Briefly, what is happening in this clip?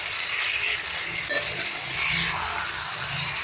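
Chicken pieces, onions and spice paste being stirred and turned over in a hot aluminium pan, sizzling as they fry, with a spoon knocking against the pan a few times.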